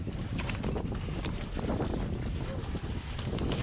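Wind blowing on the microphone on a small boat at sea, a steady low rumbling noise with a few faint knocks.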